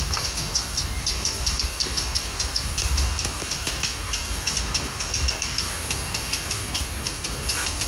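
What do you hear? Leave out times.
Outdoor bird calls.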